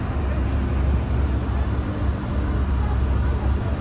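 River tour boat's engine running, a steady low drone with a constant hum.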